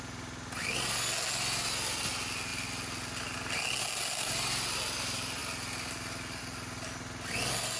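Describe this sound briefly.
Worx corded electric chainsaw motors (an 18-inch chainsaw and a 10-inch pole saw) cutting wood in five short bursts, each spinning up to a steady whine and winding down. A steady low hum continues between the bursts.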